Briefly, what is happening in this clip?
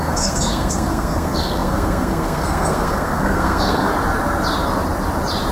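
House martins chirping at their mud nest: short, high calls come in quick runs throughout, over a steady low background noise.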